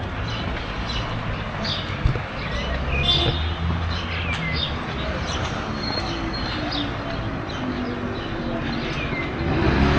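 Small birds chirping again and again with short, high calls, some gliding downward, over a steady low street rumble. Near the end a motor vehicle approaches and grows louder.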